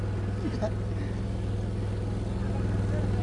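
A small motor vehicle's engine running steadily at a constant low speed, a deep even hum.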